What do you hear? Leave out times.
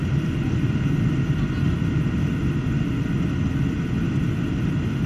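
Steady cabin noise inside a Boeing 737-800 climbing after takeoff: a low rumble from its CFM56-7B engines and the airflow, with faint thin steady whines above it.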